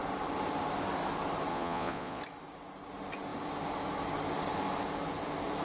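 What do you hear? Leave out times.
Loud, steady machinery noise: a constant hum under a whirring hiss.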